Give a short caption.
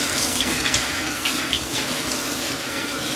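Handheld shower head spraying water steadily over a cat and onto a plastic shower tray, rinsing off shampoo.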